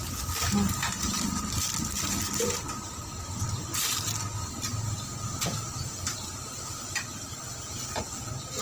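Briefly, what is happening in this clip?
A small wood fire just catching, with irregular crackles and clicks from the burning kindling, and brief rustling of the plastic bags used to feed it.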